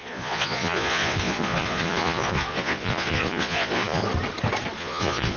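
A busy clatter of irregular knocks and clicks, with people talking in the background.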